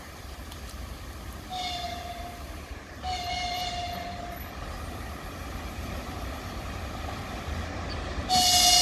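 VL80S electric locomotive's horn sounding three blasts as it approaches with a freight train: two about a second long, a moment apart, a couple of seconds in, then a third starting near the end. A steady low rumble runs underneath.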